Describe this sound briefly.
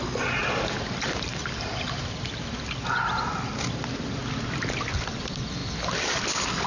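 Water splashing and trickling.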